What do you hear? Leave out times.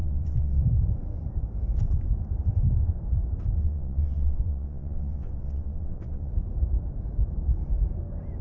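Wind buffeting the microphone in a low, uneven rumble, with scattered faint clicks and scuffs of shoes shifting on gravel.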